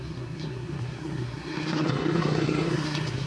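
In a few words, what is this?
vehicle engine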